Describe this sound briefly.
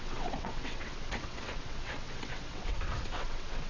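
A dog panting as it jumps up on its hind legs again and again, with short, irregular taps and scuffs of its paws landing on packed dirt.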